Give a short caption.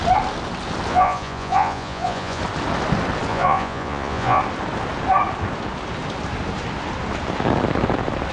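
Steady heavy rain falling on the street and on an umbrella overhead.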